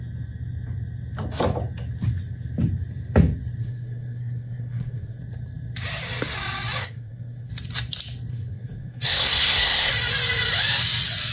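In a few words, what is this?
cordless drill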